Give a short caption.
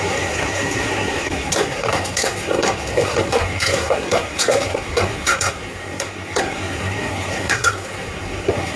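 Aluminium cooking pots, lids and plates clanking and clinking as lids are lifted off and set down, metal on metal, in quick irregular strikes, some with a short ring. A steady low hum runs underneath.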